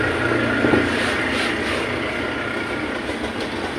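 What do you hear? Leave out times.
Steady background noise of passing motor traffic, a continuous even rumble with no distinct knocks.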